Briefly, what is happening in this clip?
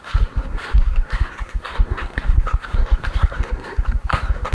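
Footfalls of someone running on a leaf-covered woodland path, repeated steadily.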